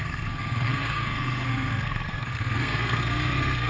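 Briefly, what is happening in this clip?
ATV engine running while riding a rough dirt trail, its pitch rising and falling with the throttle, with occasional knocks and rattles from the bumps.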